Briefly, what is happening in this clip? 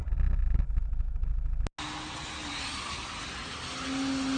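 Steady low rumble and road noise from a moving vehicle's camera.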